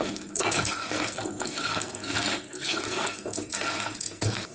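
Bitter gourd slices being hand-mixed with batter in a stainless steel bowl: irregular small clinks and rustles as the bangles on the mixing wrist knock against each other and the bowl.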